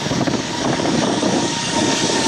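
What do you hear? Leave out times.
Delta Boeing 777-200 jet engines at takeoff thrust during the takeoff roll, the roar building as the airliner approaches and passes. A high engine whine slides down in pitch as it goes by.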